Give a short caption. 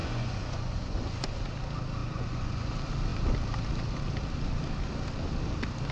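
Sport motorcycle engine running at low road speed.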